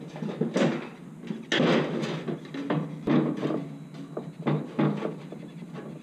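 Radio Flyer wagon tub being shifted and settled on a steel go-kart frame: a series of irregular knocks and scrapes, the loudest about one and a half seconds in.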